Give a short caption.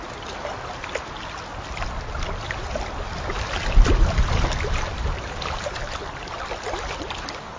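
Bristle brush dabbing and scrubbing acrylic paint on canvas: a faint, scratchy rustle that swells and fades with the strokes.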